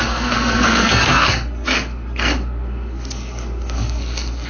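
Slot car running around the track, its small electric motor whirring, louder for the first second and a half, then two short surges about two seconds in before settling lower.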